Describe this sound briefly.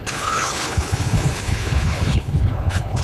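Aerosol brake cleaner spraying into a steam engine casting in long hissing bursts.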